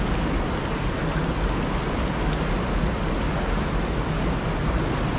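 River water rushing and splashing, the current breaking around rocks and around a person wading waist-deep; a steady, even noise throughout.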